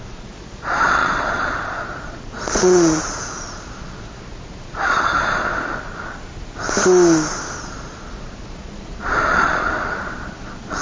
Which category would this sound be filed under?
Sound effects > Human sounds and actions